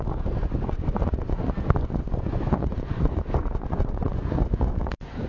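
Wind buffeting a phone microphone outdoors by open water: a loud, gusty low rumble. It drops out for an instant near the end.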